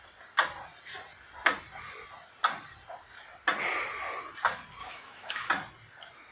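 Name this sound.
grandfather clock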